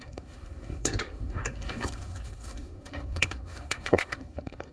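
Irregular metallic clicks and knocks as a power steering pump on a DD15 diesel engine is worked loose by hand and pulled from its mount, with a sharper knock about four seconds in.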